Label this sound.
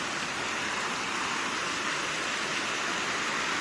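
water fountain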